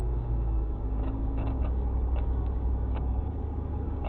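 Steady low road and engine rumble heard inside a moving car's cabin, with a few faint, irregular light ticks.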